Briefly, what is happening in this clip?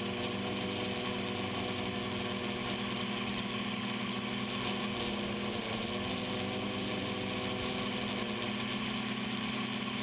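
A 450 mm quadcopter's electric motors and propellers buzzing loudly, heard from the GoPro mounted on its frame.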